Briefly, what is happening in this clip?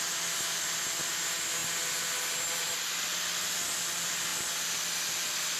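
Electric angle grinder running steadily, its abrasive disc grinding a small metal part.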